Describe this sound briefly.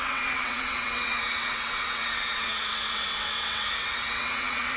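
Dremel rotary tool spinning a buffing pad loaded with rubbing compound, polishing the bolt-lug shelves inside a Savage rifle action. It gives a steady high whine whose pitch sags and recovers a little as the pad is pressed in.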